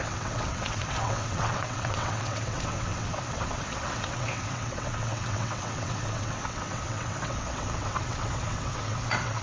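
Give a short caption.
A pot of plum chutney, dried plums in sweetened syrup, at a rolling boil: steady bubbling with scattered pops.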